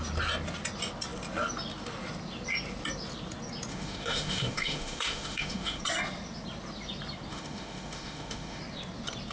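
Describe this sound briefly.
Small scissors cutting paper in short snips around a small stamped image: quiet, irregular clicks of the blades closing, some sharper than others.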